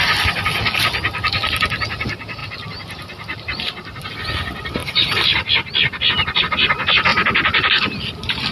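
Greyhound panting in quick, even breaths, heavier for a few seconds past the middle.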